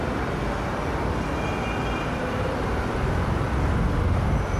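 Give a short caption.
Train rumbling slowly over station pointwork.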